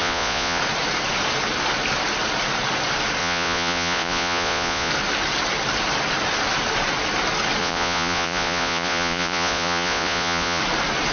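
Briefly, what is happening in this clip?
Steady rain: a constant, even hiss of falling rain, with no single drops, thunder or other sounds standing out.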